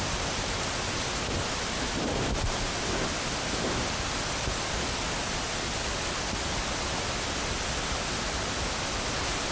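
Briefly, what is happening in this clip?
Steady hiss of room noise.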